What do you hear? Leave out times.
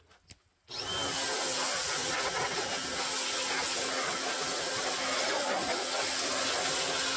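Pressure washer blasting a high-pressure water jet against the underside of a Snapper riding mower's metal deck, a steady hiss over the washer's motor running at a constant pitch.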